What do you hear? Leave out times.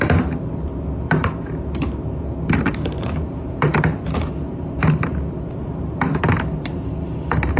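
Eggs, strawberries and pudding cups set one at a time into clear plastic fridge-organiser bins.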